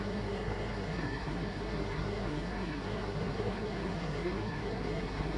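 Nettuno DUPLEX motor pump set's engine running at a steady speed, powering the submersible and surface pumps at their set duty point.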